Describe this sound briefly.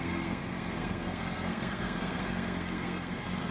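Kawasaki ZX6R's inline-four engine idling steadily.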